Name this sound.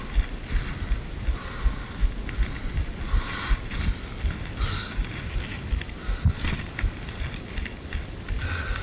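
skis on snow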